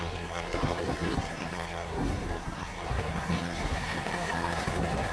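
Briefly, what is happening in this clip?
Bell 206B JetRanger III helicopter hovering low.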